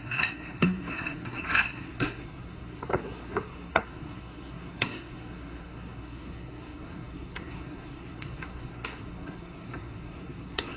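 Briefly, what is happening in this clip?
A spoon knocking carrots and chili pepper out of a glass bowl into a frying pan.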